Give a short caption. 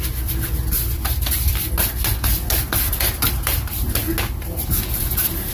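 Hands rolling pieces of bread dough into balls on a plastic cutting board: faint, irregular soft pats and taps.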